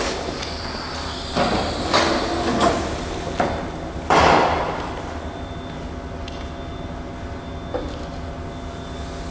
Eingangshalle, Reisender, technische Geräusche
Der Bahnhof Limburg Süd liegt in der Nähe der mittelhessischen 36.000-Einwohner-Kreisstadt Limburg auf dem Eschhöfer Feld-Gebiet des Limburger Stadtteils Eschhofen beim Streckenkilometer 110,5 der Schnellfahrstrecke Köln–Rhein/Main [...]Durchfahrende ICE können den Bahnhof darauf ohne Geschwindigkeitsverminderung mit bis zu 300 km/h passieren.
entry hall, traveller, technical sounds
The station is served by regular InterCityExpress services. Due to Limburg's relatively small size, passenger traffic is rather low, although commuters to Frankfurt am Main value the fast connections. Some 2,500 people use the station daily. The station has four tracks in total, of which two are equipped with a platform and two allow through trains to pass the station unobstructed at speeds of up to 300 km/h. Track one's platform, used by trains to Frankfurt, Mainz and Wiesbaden, also houses the ticket office.